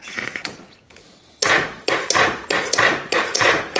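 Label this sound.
engine cranking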